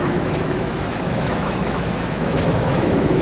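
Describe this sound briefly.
A motorboat running past on the lake, over a steady wash of water and wind, with cars driving across the highway bridge overhead; the sound swells and eases several times.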